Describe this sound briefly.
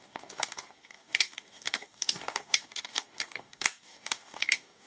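Glued plastic housing of a power adapter, wrapped in paper, squeezed along its seams with large steel pliers: a run of irregular sharp cracks and clicks as the glued seam is forced, with some paper crinkling.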